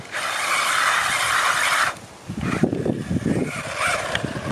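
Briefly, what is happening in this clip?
Brushless electric motor of a UDIRC Breaker Drift Truck Pro 1601 RC car whining as it accelerates and eases off in repeated passes, the pitch rising and falling with the throttle, over the rush of its tyres on tarmac.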